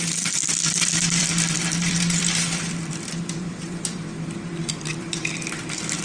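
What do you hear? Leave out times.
Utility-knife blade shaving a grid-scored bar of soap.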